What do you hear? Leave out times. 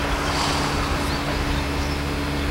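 Distant rail-yard background: the steady low hum and noise of a diesel-or-electric locomotive moving off along the freight tracks.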